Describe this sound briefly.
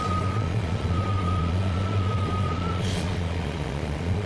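Inside a transit bus.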